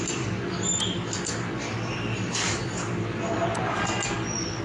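A few sharp computer mouse clicks over a steady low room hum.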